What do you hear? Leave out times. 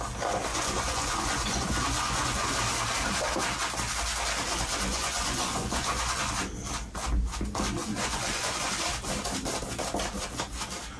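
Wet shaving on a stubbled face.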